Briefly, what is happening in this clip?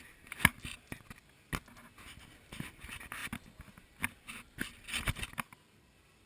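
Handling noise from a GoPro action camera being gripped and set down on a concrete floor.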